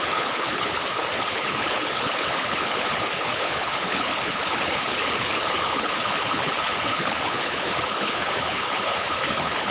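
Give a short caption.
Shallow rocky stream running, a steady rush of water, with a faint steady high tone running through it.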